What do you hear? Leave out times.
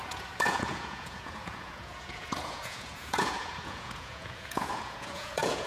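Tennis balls struck by racquets and bouncing on an indoor hard court during a rally.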